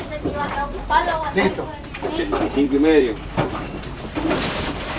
En la bodega de reciclaje de Mompox, una máquina compacta el material que traen reciclados del pueblo y de poblaciones cercanas.